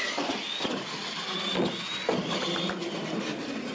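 Radio-controlled monster truck launching hard off the start line and running flat out, a loud whirring rush with a high drivetrain whine and a few knocks in the first couple of seconds.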